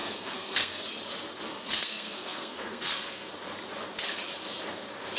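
Matachines dance percussion: a steady hiss of shaken rattles with a sharp accented strike at an even beat, about one every second and a bit.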